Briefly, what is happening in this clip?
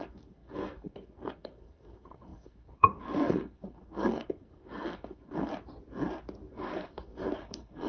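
A person chewing mouthfuls of dry cornstarch.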